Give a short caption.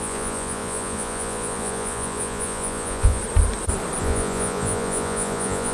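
Honey bees humming steadily in the hive as they work the Flow frames.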